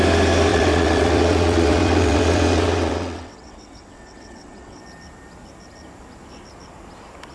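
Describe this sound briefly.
Turbofan engines of an Airbus A320neo taxiing past.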